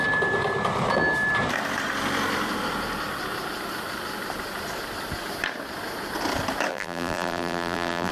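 A car driving over a plastic skateboard lying on asphalt, with two short beeps near the start. The car's noise fades, then the board clacks sharply against the pavement a few times.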